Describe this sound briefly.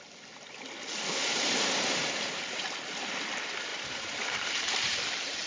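Sea waves breaking and washing on the shore.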